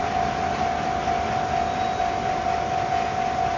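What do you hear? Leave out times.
Diesel locomotive DE65 2 running light past.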